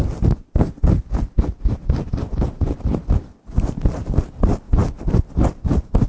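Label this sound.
hair scratching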